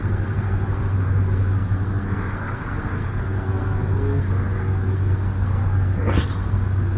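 A steady low hum, with one short rising squeak about six and a half seconds in.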